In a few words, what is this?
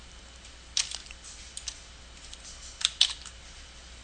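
computer keyboard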